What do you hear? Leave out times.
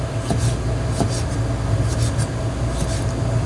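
Food-prep clatter: scattered sharp clinks and knocks of utensils and dishes.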